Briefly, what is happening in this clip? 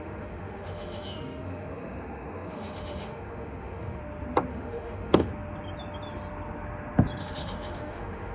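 Small birds chirping in the background.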